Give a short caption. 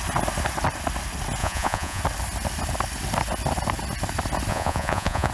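Loud wind buffeting the microphone over the rumble of a car driving along the road.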